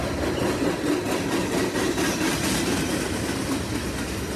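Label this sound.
freight train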